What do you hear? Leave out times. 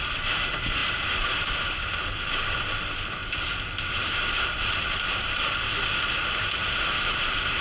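Steady hiss of heavy rain beating on a Citroën Jumper van's windscreen and roof at motorway speed, mixed with tyre spray from the flooded road, heard from inside the cab.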